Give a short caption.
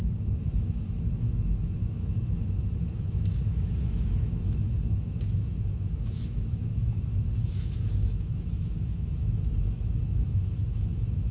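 Car driving: a steady low rumble of engine and tyre noise on the road.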